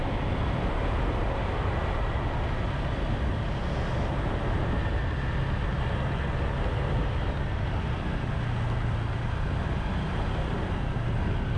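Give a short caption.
Continuous riding noise from a bike moving along a paved road: a steady low rumble with a faint hum running through it.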